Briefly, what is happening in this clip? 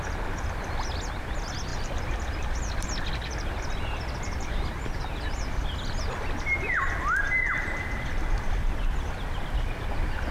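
Songbirds calling.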